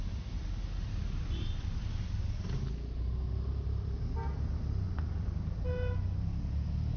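Steady low rumble of road vehicles with a few short horn toots; the clearest two come around the middle, about a second and a half apart.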